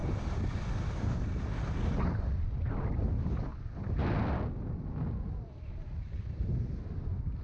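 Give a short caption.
Wind buffeting the microphone of a camera carried by a downhill skier. Several swells of hiss from skis scraping over packed snow rise and fall in it.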